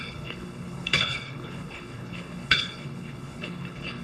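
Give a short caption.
Metal spoon and fork clinking against a plate while eating: four sharp clinks at irregular intervals, with faint small ticks of the cutlery between them.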